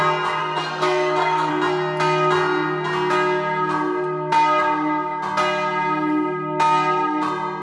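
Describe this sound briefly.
A three-bell peal in E-flat, bronze bells cast by De Poli in 1947, swinging and ringing at close range inside the belfry. The strikes come close together and overlap in a dense, continuous peal.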